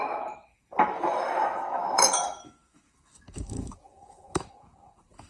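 Porcelain mugs and bowls clinking and scraping as they are set down and shifted on a table, with a sharp ringing clink at the start and another about two seconds in. A dull knock and a click follow near the middle.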